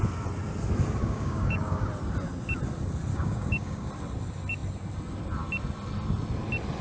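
Precision Aerobatics XR-61 RC plane flying at a distance: its motor and propeller give a faint whine whose pitch slides up and down, under a low rumble. A short high beep repeats about once a second from about one and a half seconds in.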